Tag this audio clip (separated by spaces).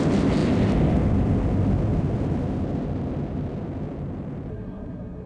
Missle Launch Rocket